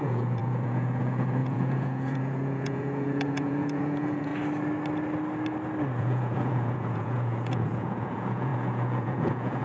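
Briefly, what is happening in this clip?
Audi A3's engine droning inside the cabin while driving. The pitch creeps up slowly and steps down abruptly a few times at gear changes.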